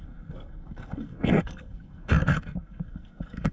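Water slapping and splashing against the hull of a small outrigger boat, two loud splashes about a second and a half and two and a half seconds in, over a steady low rumble of water and wind.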